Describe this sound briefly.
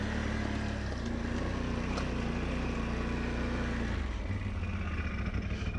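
Can-Am Outlander XMR 850 ATV's V-twin engine running under varying throttle while riding.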